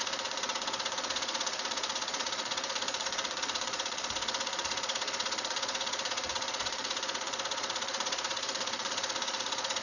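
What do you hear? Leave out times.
Movie film projector running: a steady mechanical whirr with a constant hum and heavy hiss that does not change.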